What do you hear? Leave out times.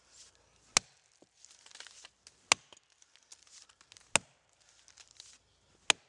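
Axe chopping into the roots of an oak tree at its base.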